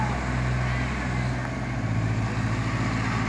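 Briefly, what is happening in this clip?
New Holland and Swaraj tractors' diesel engines running hard together, pulling against each other in a tractor tug-of-war: a loud, steady low engine drone.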